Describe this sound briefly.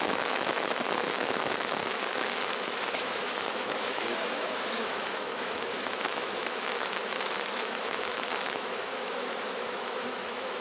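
A honeybee swarm buzzing.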